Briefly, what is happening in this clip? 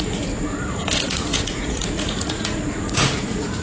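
Small handling sounds at a kitchen counter: sharp clicks, taps and clinks of metal scissors and a glass vase, with light crinkling of a small sachet.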